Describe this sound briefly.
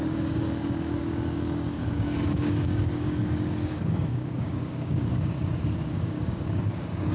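Engine and road noise of a moving vehicle, heard from on board while riding through traffic.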